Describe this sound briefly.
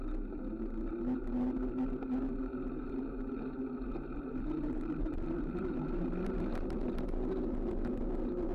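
Wind and road noise from a moving bicycle, rushing over the microphone and growing steadily louder as the ride picks up speed.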